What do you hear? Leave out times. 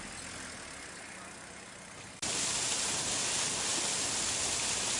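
Wind rushing over the microphone aboard a moving boat at sea.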